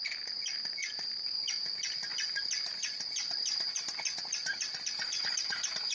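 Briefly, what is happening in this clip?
Insects trilling in one steady high tone throughout.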